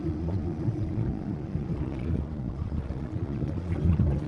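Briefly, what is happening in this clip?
A boat's engine running steadily, with wind buffeting the microphone.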